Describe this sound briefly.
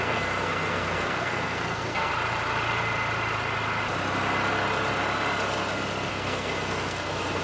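Engine of an open farm utility vehicle running steadily while it is driven over rough grassland.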